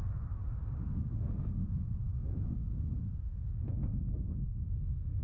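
Wind buffeting the microphone: a loud, steady low rumble, with a few short knocks or rattles about one and a half and three and a half seconds in.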